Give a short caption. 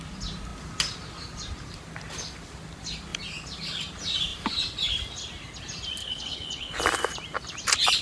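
Birds chirping in several bursts of rapid, repeated high calls.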